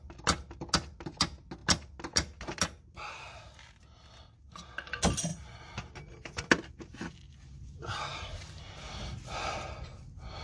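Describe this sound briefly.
A flat steel hand tool working at an old axle seal in a transaxle bore, metal on metal.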